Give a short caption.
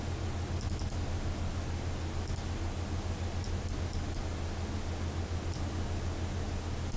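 Computer mouse clicking: about a dozen short, sharp clicks spread unevenly, some in quick runs of two or three. A steady low hum sits underneath.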